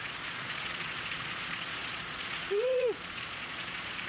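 Heavy downpour of a summer cloudburst: hard, steady rain hissing down, with streams of runoff from the roof edge splashing onto rocks and gravel. About two and a half seconds in, a short voiced exclamation rises and falls over the rain.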